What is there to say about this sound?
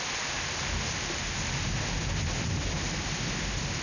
Rain Ambience Loopable With Thunder 3 Variation
ambiance, ambient, atmosphere, calm, rain, soft, softrain